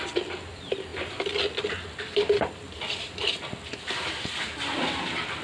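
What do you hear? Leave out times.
Milk tea (chai) boiling in an aluminium saucepan on a stove, with irregular bubbling and popping.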